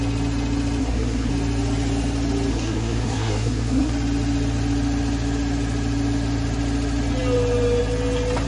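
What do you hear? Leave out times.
Gehl skid steer engine running steadily as the loader lowers a round hay bale.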